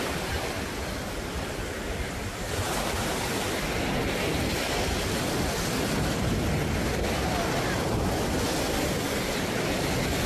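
Winter sea waves surging and breaking against a rocky shore, with wind buffeting the microphone. The surf swells, and a bigger wave breaks loudest about two-thirds of the way through.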